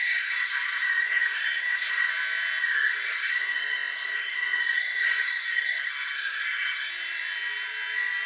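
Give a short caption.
E-flite Blade mSR micro RC helicopter in flight: a steady, high-pitched, wasp-like buzz from its small electric motors and rotor.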